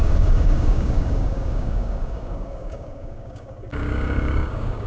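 KTM Duke 390 single-cylinder motorcycle on the move, heard from the bike: engine running under heavy wind noise that dies down between about one and a half and three and a half seconds in, then cuts abruptly to a steadier engine hum.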